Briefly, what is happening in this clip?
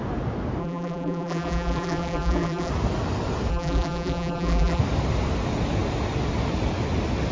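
The rush of Iguazu Falls' cascades, a steady dense noise of falling water.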